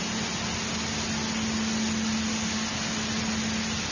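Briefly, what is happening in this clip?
Grain cleaning machinery running: an air screen cleaner and gravity separator with vibration motors, giving a loud, steady hiss with a constant low hum underneath.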